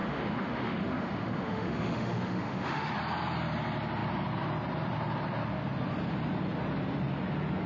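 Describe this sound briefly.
A single-deck bus's diesel engine running as the bus drives up close and passes, with general street traffic noise.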